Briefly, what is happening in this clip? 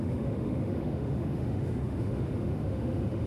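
Boeing 737-700's CFM56-7B turbofan engines at takeoff thrust, heard from inside the cabin.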